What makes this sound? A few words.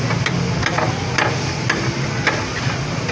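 metal spatula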